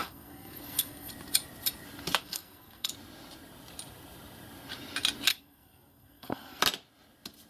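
Irregular metallic clinks and taps, about a dozen sharp ones in loose groups, as small steel burner tubes and a brass gas manifold are handled and fitted together. Steel spanners are worked on the fittings and set down on the bench.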